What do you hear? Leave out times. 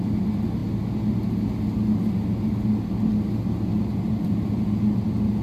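Steady low drone of an airliner's jet engines at taxi power, heard inside the passenger cabin, with a constant deep hum.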